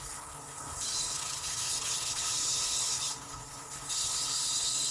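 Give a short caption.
Autolock cordless airbrush test-spraying blue paint: the spray hisses in three bursts as the trigger is pressed.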